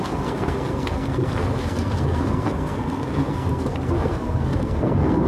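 Escort boat's engine running steadily at slow speed, heard under wind on the microphone and choppy sea water, swelling a little near the end.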